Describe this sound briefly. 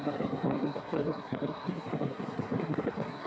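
Wind buffeting the microphone of a moving car, with the car's road noise underneath; the rumble gusts and swells unevenly throughout.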